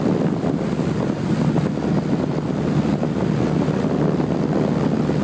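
Bryant central air conditioner's condenser fan blowing its discharge air straight onto the microphone: a loud, steady rushing wind noise that covers the unit's own running hum.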